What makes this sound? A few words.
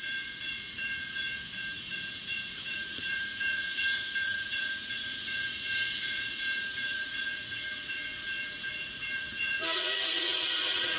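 train horn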